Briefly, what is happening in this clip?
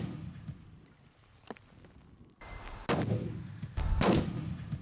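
A Virus 4 firecracker buried in soft soil exploding with a loud, sharp bang.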